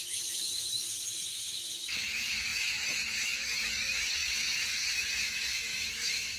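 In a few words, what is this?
birds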